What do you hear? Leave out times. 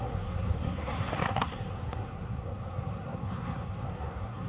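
Rough surf and breaking waves rushing and splashing around a kayak.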